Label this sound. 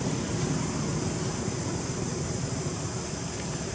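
insects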